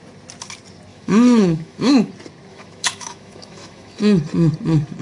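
A woman chewing crisp cucumber with her mouth closed, with a few faint crunching clicks, and humming "mmm" in short notes that rise and fall. Two hums come around a second in, and four quick ones near the end.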